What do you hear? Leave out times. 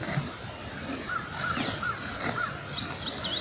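Pasture ambience: a steady high-pitched insect drone.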